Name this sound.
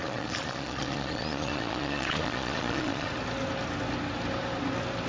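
machine hum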